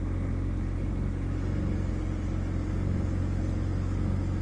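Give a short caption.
Boat engine running steadily at low cruising speed, a constant low drone with even overtones.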